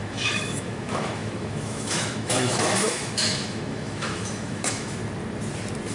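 A kitchen knife cutting into a slab of raw pork belly on a stainless steel worktop, with scraping and handling noises of the meat, loudest about two and a half seconds in, and one sharp knock on the steel about a second before the end. A steady hum runs underneath.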